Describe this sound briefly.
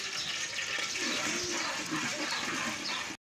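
Hot oil sizzling steadily in a large iron karahi as a batch of peeled boiled eggs fry for egg korma.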